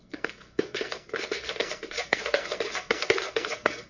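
A utensil stirring and scraping spaghetti squash mixed with a little beaten egg in a plastic mixing bowl, in quick clicking strokes that stop about four seconds in.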